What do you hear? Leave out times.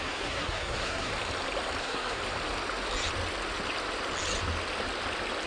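Shallow backcountry river running over stones: a steady rush of flowing water.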